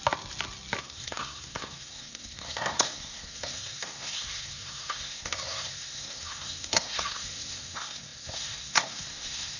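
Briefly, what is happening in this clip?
Metal spatula scraping and clacking against a stainless steel wok while stir-frying sliced sausage with diced vegetables, over sizzling oil.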